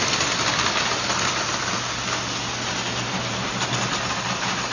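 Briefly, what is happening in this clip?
Model trains running on a layout: a steady electric motor hum with the rolling noise of wheels on the track and faint scattered ticks.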